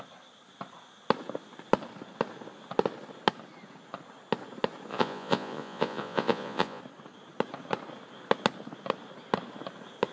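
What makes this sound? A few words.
fireworks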